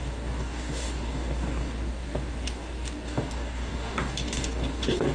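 Light plastic clicks and taps of mechanical pencils being handled and set down on a desk mat, a few scattered early and a small cluster near the end, over a steady low hum.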